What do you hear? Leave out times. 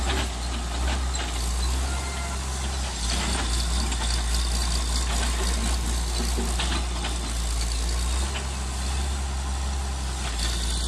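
Tata Hitachi EX130 hydraulic excavator's diesel engine running steadily as the machine digs and swings.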